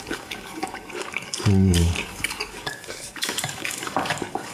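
Table eating sounds: scattered clicks of spoons and chopsticks against bowls and dishes, with wet, liquid sounds of stew. A short vocal sound, like a brief word or hum, comes about two seconds in.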